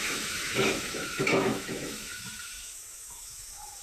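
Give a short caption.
Food sizzling in a frying pan on a gas stove.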